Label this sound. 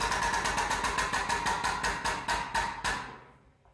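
air hydraulic pump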